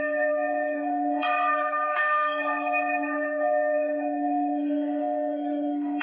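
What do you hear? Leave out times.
Several bronze church bells in a timber bell frame ringing together at close range.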